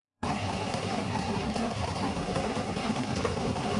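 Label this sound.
car engine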